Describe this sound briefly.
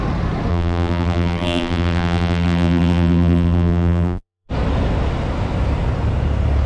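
City street traffic: engines of passing cars, jeepneys and motorcycles with a steady low rumble.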